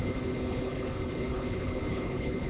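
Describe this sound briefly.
Helicopter turbine and rotor noise heard from aboard a firefighting helicopter carrying a water bucket: a steady drone with a high whine.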